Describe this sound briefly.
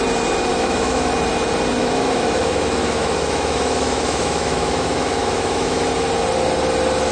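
Osaka Metro Midosuji Line subway train standing at the platform, its onboard equipment humming steadily with a few held tones.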